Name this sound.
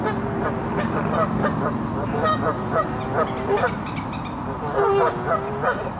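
goose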